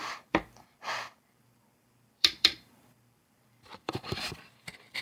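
Two soft puffs of breath blown onto an eyeshadow brush to knock off excess powder. Sharp clicks and taps follow, with a quick cluster of them near the end.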